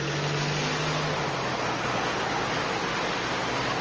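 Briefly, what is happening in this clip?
Busy city street traffic: a steady hiss of vehicles on a wet road.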